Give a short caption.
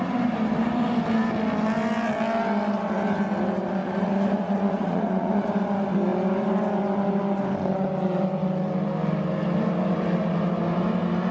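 A pack of dirt-track stock cars racing, their engines running loud and continuous, the pitch rising and falling gently as drivers lift off and get back on the throttle around the oval.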